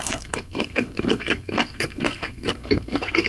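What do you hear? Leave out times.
Close-miked biting and chewing of a sausage on a stick: a steady run of crisp, snappy chewing clicks with a couple of brief pauses.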